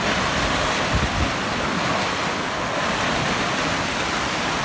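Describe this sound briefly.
Small sea waves washing in over a flat rocky shore and draining back through the foam.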